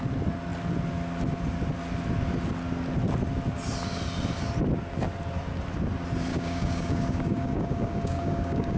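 Strong wind buffeting the microphone, over the steady hum of tree-trimming equipment's engine idling. A brief hiss comes about three and a half seconds in.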